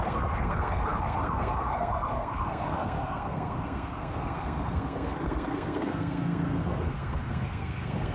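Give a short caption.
A car driving in city traffic: steady engine and road noise.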